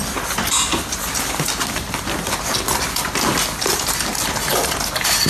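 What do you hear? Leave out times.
Newborn Gordon setter puppies suckling from their mother: rapid, irregular wet smacking and clicking, with a few louder moments.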